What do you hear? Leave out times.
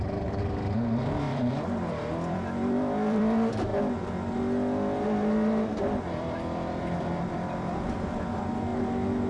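Opel Ascona A rally car's engine at full stage pace, heard from inside the cabin: the pitch climbs hard through each gear and drops back on gear changes and lifts, again and again.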